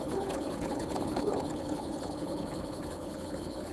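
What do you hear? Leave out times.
Roundhouse live-steam garden-railway locomotive hauling model coaches: rapid chuffing exhaust with steam hiss and the rattle of small wheels on the track.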